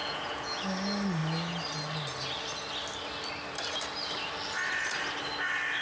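Birds calling in the evening, with two harsh crow caws about four and a half and five and a half seconds in and faint chirps between. A low tone stepping down in pitch stands out between about a half and two and a half seconds in.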